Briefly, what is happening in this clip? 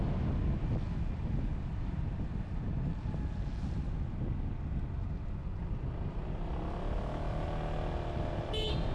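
Yamaha Tricity 300 scooter being ridden, heard through the camera's own microphone on the handlebar: heavy wind rumble over the steady drone of its single-cylinder engine.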